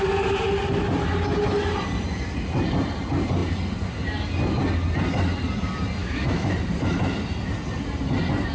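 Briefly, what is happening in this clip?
Electric limited-express train gathering speed past the platform.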